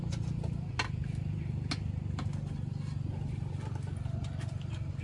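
Wood cooking fire crackling under a simmering pot of stew: sparse sharp pops over a low steady rumble.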